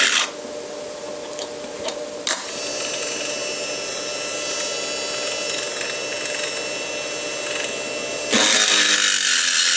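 Mini drill press's small DC motor, overdriven from a bench supply at 12 volts, running steadily between cuts, with a sharp click about two and a half seconds in. From about eight and a half seconds the bit is fed into a metal plate and the drilling gets much louder, without bogging down.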